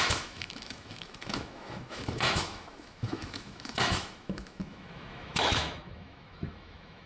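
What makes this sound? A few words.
staple gun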